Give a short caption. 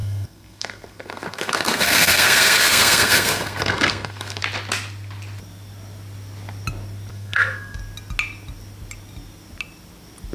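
Ganache being prepared.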